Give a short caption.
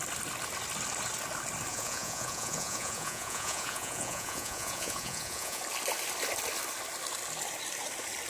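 Water pouring steadily from the pond filter's return pipe and splashing onto the surface of a koi pond.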